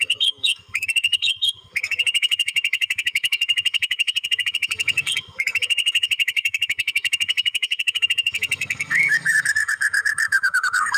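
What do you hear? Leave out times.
Borneo white-rumped shama (murai batu) singing loudly. Quick short rising whistles give way to long unbroken rolling trills, the 'ngeroll' that keepers prize.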